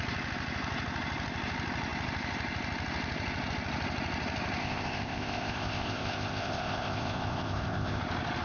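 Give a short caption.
Quick G1000 hand tractor's single-cylinder Yanmar diesel engine running steadily under load, chugging evenly as its cage wheels pull through a flooded rice paddy.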